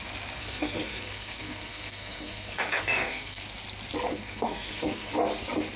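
Chopped tomatoes and shallots sizzling in hot oil in a metal kadai, a steady frying hiss. In the second half a slotted spoon scrapes and stirs through them against the pan in a run of short strokes.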